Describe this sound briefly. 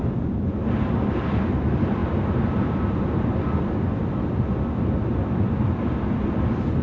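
Inside an express coach at highway speed: a steady low drone of engine and tyres on the road.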